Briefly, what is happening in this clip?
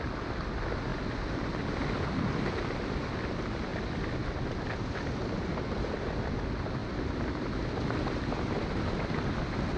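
Car driving along a gravel road: a steady rumble of tyres on loose gravel mixed with wind noise, which changes little throughout.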